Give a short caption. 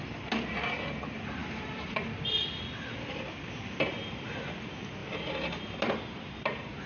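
Perforated metal ladle stirring and scooping cooked biryani rice in a large metal pot, with a few sharp knocks and scrapes as it strikes the pot's side.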